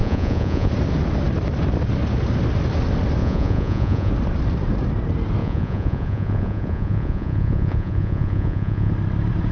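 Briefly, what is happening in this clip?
Motorcycle engine running steadily.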